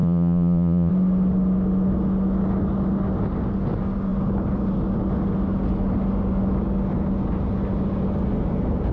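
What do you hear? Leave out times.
Alfa Romeo Spider's engine running at a near-steady pitch while the car cruises, heard from the open cockpit along with wind and road noise.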